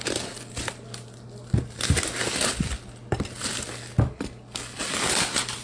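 Shrink-wrapped cardboard trading-card box being picked up and handled: the plastic wrap crinkles and rustles, with several sharp knocks of the box, the loudest about three and a half seconds in.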